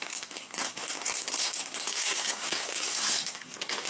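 Clear plastic shrink-wrap crinkling as it is peeled off a notebook box: irregular crackling, loudest about two seconds in.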